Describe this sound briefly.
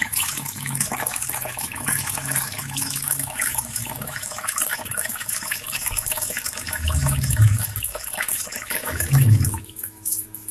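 Water from a tap pouring into a shallow plastic tub.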